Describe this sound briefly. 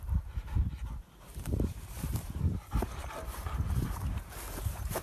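A Braque Français pointing dog panting hard with its mouth open, in uneven low puffs.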